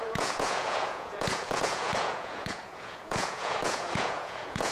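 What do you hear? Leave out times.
A multi-shot firework cake firing in rapid succession.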